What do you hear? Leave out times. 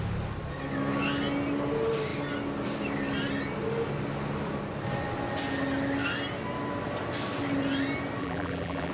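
Track-tamping machine running as it rolls slowly along the rails, a steady machine hum throughout.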